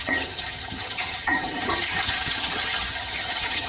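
Chopped onions sizzling in hot oil in a metal kadhai, with a metal spatula clinking and scraping against the pan a few times as they are stirred.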